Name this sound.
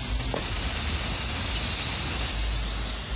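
spray can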